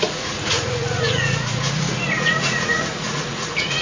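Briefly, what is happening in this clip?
A cat meowing: about five short, high mews that bend up and down in pitch, with a few light clicks in between.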